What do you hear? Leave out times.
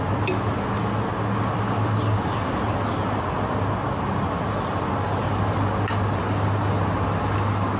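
Kimchi jjigae stew simmering in a saucepan on the stove: a steady hiss over a low hum, with a few light clicks of the spatula against the pot.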